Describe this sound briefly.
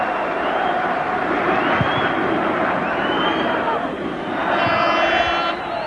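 Large football stadium crowd singing and chanting together, loud and sustained, right after a near-miss by the home side late in the match.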